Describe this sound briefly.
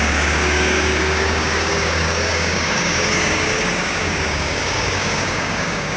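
Convoy of sugarcane trucks driving past one after another on the road, their engines running.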